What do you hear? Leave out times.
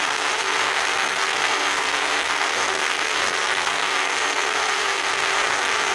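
Steady drone of a radio-controlled model airplane's motor and propeller in cruising flight, holding an even pitch over a hiss of rushing air, heard from on board the plane.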